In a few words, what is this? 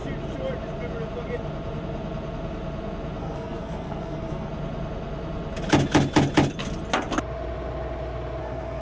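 grenade launcher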